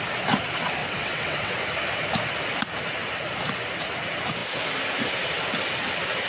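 Large kitchen knife chopping chilies and scallions on a small board: irregular sharp taps of the blade striking the board, over a steady hiss of background noise.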